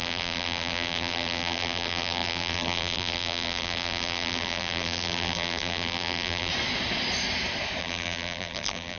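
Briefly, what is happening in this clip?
CSX coal train's steel-wheeled hopper cars rolling past: a steady rumble and clickety-clack of wheels on rail.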